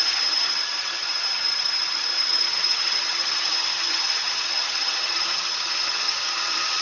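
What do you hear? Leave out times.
Four T-Motor MN3110-15 780Kv brushless motors spinning 13-inch carbon fibre props at low throttle on a bench test of a quadcopter, a steady motor whine with prop wash.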